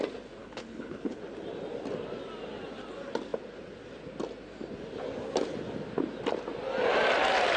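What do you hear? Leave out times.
Tennis rallies on a grass court.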